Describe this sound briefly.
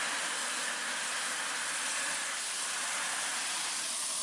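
Eurocopter EC 135 helicopter's twin turbine engines running on the ground at idle, a steady loud hiss with a faint whine.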